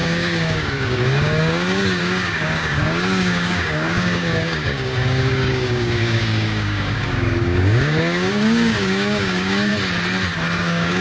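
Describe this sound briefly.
2004 Polaris RMK 800 snowmobile's two-stroke twin engine being ridden, its revs rising and falling with the throttle.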